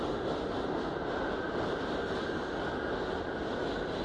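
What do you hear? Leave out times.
R32 subway train pulling out of the station, its traction motors howling as it speeds up, with wheels squealing and cars rattling past.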